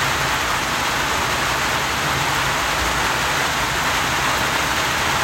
Soundscapes > Nature
Gentle spring rain may 05/02/2023
Gentle spring rain
country, field-recording, nature, rain, rural, spring